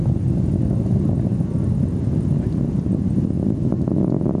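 Falcon 9 first stage's nine Merlin engines heard from miles away as a loud, steady, deep rumble.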